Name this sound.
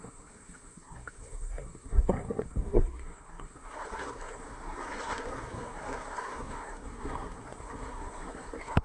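river water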